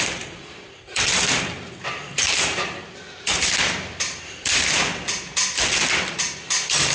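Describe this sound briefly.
Steel arm-wrestling cup handle and resistance band being worked in repeated training pulls.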